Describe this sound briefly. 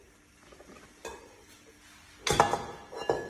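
Kitchen utensils working two mixing bowls: a wire whisk clinking against a glass bowl and a spatula scraping and knocking on a stainless-steel bowl as beaten egg whites are stirred into batter.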